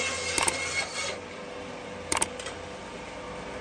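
Meat-and-bone bandsaw running with a steady hum while a slab of beef is pushed through the blade. The cutting noise thins out about a third of the way in, and there are two sharp clicks, one about half a second in and one about two seconds in.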